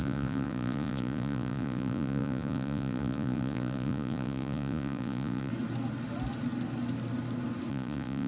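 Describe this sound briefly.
Steady low mechanical hum with a whir, unchanging throughout: the smoker's fan running while the brisket cooks.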